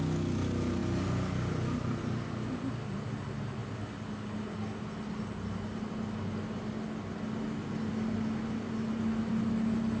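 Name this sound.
sewing machine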